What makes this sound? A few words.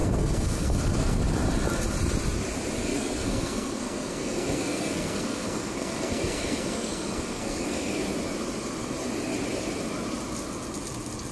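tram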